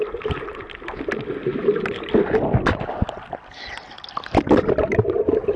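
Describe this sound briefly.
Underwater sound picked up through a camera's waterproof housing: muffled gurgling and sloshing water that swells and fades in uneven surges, with scattered sharp clicks and knocks throughout.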